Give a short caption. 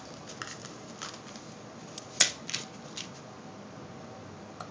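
Scattered light clicks and rustles from small items being handled.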